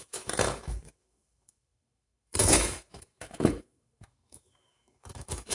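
Metal RC tank track links clattering and rattling against each other and the table as a length of track is handled, in three bursts of about a second each: at the start, again about two seconds in, and near the end.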